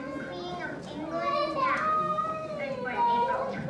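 A young girl speaking into a microphone, her words unclear.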